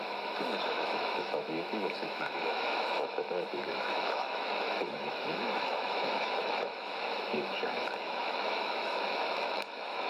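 Arabic-language news speech from Radio Sultanate of Oman received on shortwave AM at 15140 kHz through a Sony ICF-2001D receiver, with steady hiss and static under the voice. The signal dips briefly in loudness near the end.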